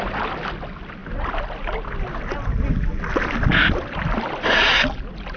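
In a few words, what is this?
water splashing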